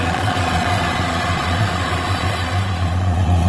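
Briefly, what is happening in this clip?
Case IH Magnum 7240 Pro tractor's six-cylinder diesel engine running steadily under load, pulling a power-harrow seed drill.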